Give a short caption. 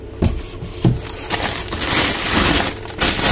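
A cardboard box being handled and opened.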